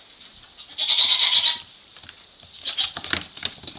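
Nigerian Dwarf goat kid bleating: one high, quavering bleat about a second in, then a shorter, quieter one about three seconds in.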